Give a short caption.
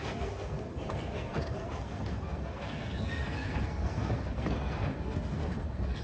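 Narrow-gauge steam train running along the track: a steady low rumble with the wheels clicking over the rail joints.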